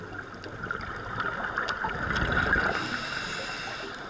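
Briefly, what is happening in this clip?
Scuba diver exhaling through a regulator underwater.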